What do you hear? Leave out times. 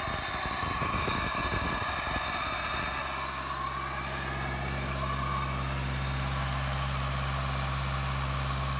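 Engine of a trailer-mounted portable air compressor running.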